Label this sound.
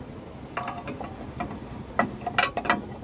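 hand tools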